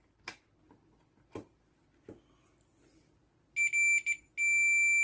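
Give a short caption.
Fluke 12 multimeter's continuity beeper: two short beeps.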